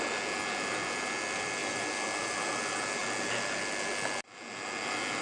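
Steady hiss of recording noise, with faint steady high tones beneath it, while a Z-scale model locomotive runs. The sound drops out abruptly for an instant about four and a half seconds in, then the same hiss resumes.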